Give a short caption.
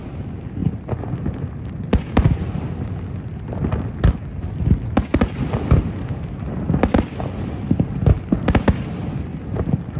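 Aerial fireworks bursting.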